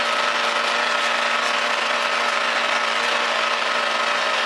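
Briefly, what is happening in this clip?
Rally car engine heard from inside the cabin, holding a steady pitch under load, with a loud hiss of tyres and gravel on a dirt road.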